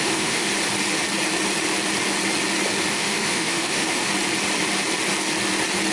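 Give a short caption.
Countertop blender motor running steadily at full speed, grinding roasted yellow split peas into flour: a dense hiss of the churning peas over an even motor hum.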